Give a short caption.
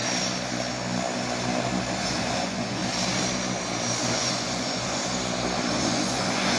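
The two turboprop engines of a de Havilland Canada DHC-6 Twin Otter floatplane run steadily at low power as it turns on the water. A high turbine whine drifts slowly up and down in pitch over the engine and propeller noise.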